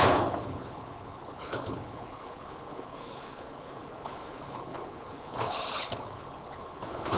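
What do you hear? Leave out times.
A steel file cabinet drawer and its roller slide are being handled. There are a few light clicks.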